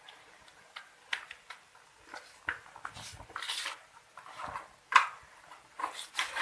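A fresh leaf rustling and crackling in irregular bursts, with small clicks, as it is folded and rolled by hand around a portion of sticky rice.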